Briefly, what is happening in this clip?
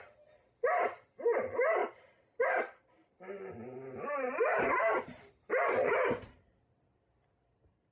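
Female Doberman barking and yowling in an irregular string of loud calls, some short, some drawn out with a wavering pitch: an impatient demand for her breakfast, a tantrum.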